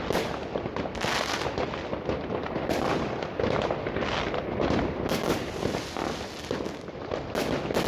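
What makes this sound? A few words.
fireworks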